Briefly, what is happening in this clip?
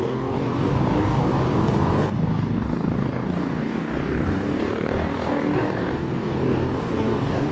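Classic café racer motorcycle engines accelerating, revving and easing off in turn, their pitch climbing and dropping through the gears.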